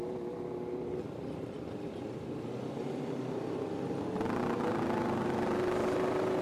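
Motorcycle engine running steadily at cruising speed, with a rush of wind and road noise. About four seconds in it gets louder and the engine pitch lifts slightly.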